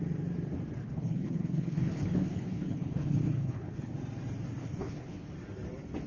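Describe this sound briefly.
Passenger train running at speed, heard from aboard.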